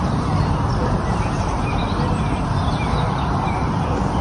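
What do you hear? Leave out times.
Outdoor garden ambience: scattered short chirps of small birds over a steady background hiss.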